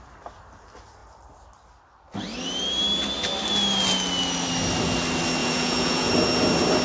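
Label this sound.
pressure washer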